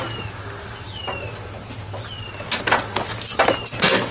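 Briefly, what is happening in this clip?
Scattered metal clicks and knocks from handling the steel meter base.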